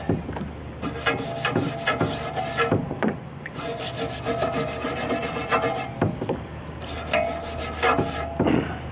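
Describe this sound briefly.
Wire brush scrubbing loosened rust off the steel rim of a Ford Model A spoke wheel that has soaked in citric acid solution, in rapid back-and-forth strokes.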